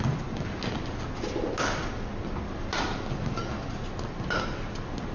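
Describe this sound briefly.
Badminton rackets striking a shuttlecock in a doubles rally.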